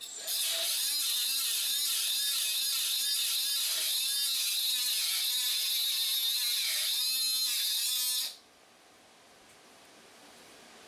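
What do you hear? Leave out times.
Milwaukee M12 2522-20 3-inch cordless cutoff saw with a half-worn carborundum abrasive wheel cutting through steel threaded rod.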